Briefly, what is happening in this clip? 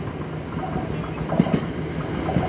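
Series 87 Twilight Express Mizukaze diesel-electric hybrid train running past, its wheels clicking over the rail joints.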